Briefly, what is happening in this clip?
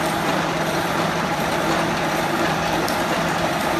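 An automatic welded roll-mesh wire welding machine running.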